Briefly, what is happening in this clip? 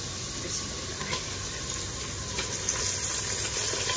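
Sliced onions and minced beef frying in hot oil in an aluminium pressure cooker: a steady sizzle that slowly grows.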